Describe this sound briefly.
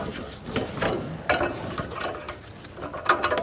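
A heavy black locust slab being handled on a sawmill's steel bed: irregular scrapes, rustles and knocks of wood and bark against steel.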